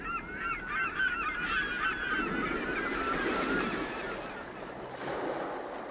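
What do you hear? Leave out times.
A flock of birds calling in quick, overlapping bursts over a wash of surf.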